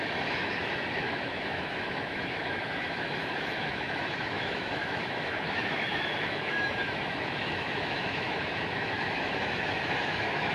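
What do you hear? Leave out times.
Freight cars of a CSX train rolling past on the rails: a steady rumble and rattle of coal hoppers and a tank car.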